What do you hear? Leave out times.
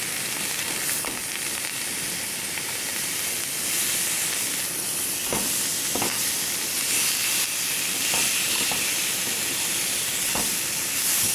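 Pork pieces sizzling steadily as they fry in a pan without oil, in their own fat and lemon juice.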